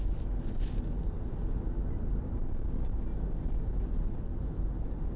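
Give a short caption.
Steady, loud low rumble of road and wind noise inside a moving car's cabin.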